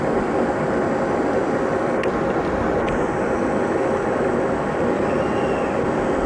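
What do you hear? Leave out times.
Steady hum and hiss of room noise, with a few faint steady tones and no distinct events.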